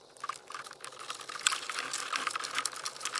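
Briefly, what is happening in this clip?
Quick, irregular clicking and rattling of plastic wiring connectors and cables being handled and plugged in behind a car dashboard.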